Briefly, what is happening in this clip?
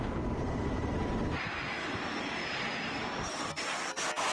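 Jet aircraft noise on an aircraft carrier's flight deck. It opens as a low, steady rumble with two faint steady tones.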